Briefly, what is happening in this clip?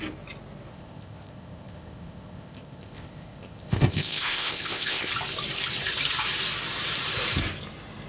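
Hands squeezing water out of finely chopped greens on a plastic cutting board: faint wet squishes and drips.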